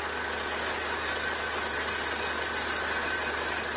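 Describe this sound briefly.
Truck-mounted borewell drilling rig running at work: a loud, steady mechanical drone from its engine and compressor, with a constant noisy rush over a low hum.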